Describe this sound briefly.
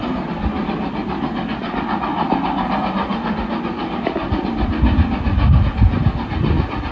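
Gusty wind rumbling on the microphone.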